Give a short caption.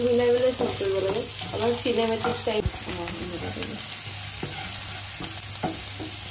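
Chopped garlic and onions sizzling in oil in a nonstick frying pan, stirred with a wooden spatula that knocks and scrapes against the pan.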